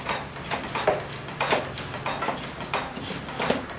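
Treadle-driven potter's wheel turning, with a steady low rumble and short ticks about two or three a second as the treadle is worked.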